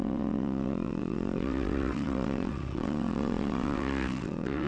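Yamaha YZ250FX's 250 cc single-cylinder four-stroke engine running under throttle from on the bike. The revs hold steady for about two seconds, then drop and climb again a few times as the throttle is rolled off and back on.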